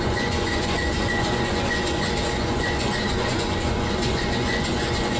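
Steady hum and noise of running laboratory machinery, with a faint high tone pulsing about twice a second.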